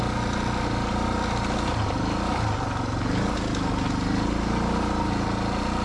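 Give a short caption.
A vehicle engine running steadily at low speed, heard from on board as it drives a dirt trail, with small rises and falls in revs.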